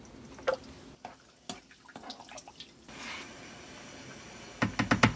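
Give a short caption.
Kitchen handling sounds: a few sharp knocks and clicks.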